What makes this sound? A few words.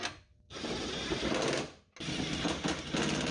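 ratchet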